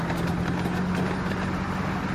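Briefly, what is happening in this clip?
7¼-inch gauge miniature railway train in motion: the wheels rolling and rattling over the rails, heard from a riding carriage.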